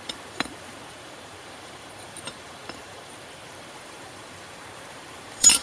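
A few faint metallic clinks as a steel punch is set on the nail-header bar, then one sharp hammer blow on the punch near the end, driving it into the bar.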